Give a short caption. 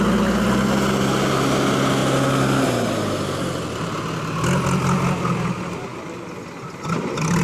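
JCB backhoe loader's diesel engine working under load, its revs rising and falling several times as the loader digs and lifts.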